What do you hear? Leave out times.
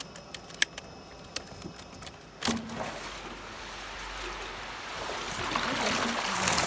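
Shallow water splashing and sloshing as someone wades through a nearly drained fish tank with a landing net, with scattered sharp clicks and knocks.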